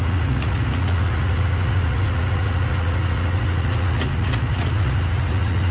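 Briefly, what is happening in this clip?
1992 Case Extend-A-Hoe backhoe's diesel engine running steadily with a deep hum while the backhoe boom is worked.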